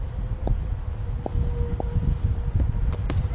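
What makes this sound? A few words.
people shouting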